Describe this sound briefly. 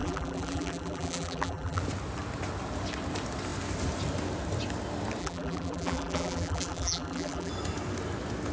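Steady rain falling, with a faint low hum underneath and scattered light taps.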